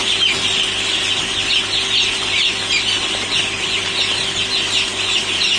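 A flock of three-day-old chicks peeping continuously, many short high falling chirps overlapping, over a steady low hum.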